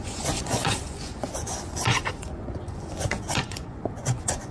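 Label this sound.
vegetable peeler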